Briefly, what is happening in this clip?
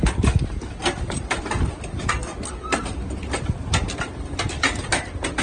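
Footsteps of people climbing steel-mesh stairs: shoes tapping and clanking on the metal treads in an uneven run of sharp knocks, over a steady low rumble.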